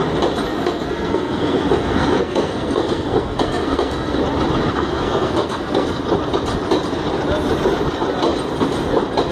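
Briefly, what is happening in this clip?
Passenger coaches rolling past, their wheels clattering over rail joints and points in a continuous run of clacks and knocks over a steady rumble.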